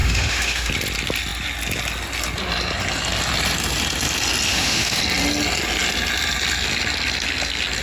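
Battery-powered Thomas TrackMaster toy engine running steadily along plastic track, a continuous motor whir with the wheels rattling on the rails.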